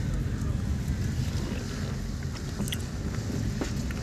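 A car driving slowly, heard from inside: a steady low road and engine rumble.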